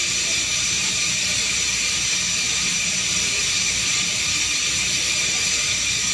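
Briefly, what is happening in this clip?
A machine running steadily: a continuous loud hiss and whir with several steady tones and a low hum, unchanging throughout.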